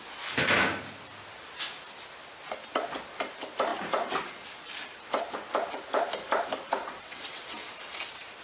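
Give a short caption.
Metal clinks and clicks of hand tools and bearing caps being handled on a Ford Duratec 2.3 engine block during teardown to inspect the bearings.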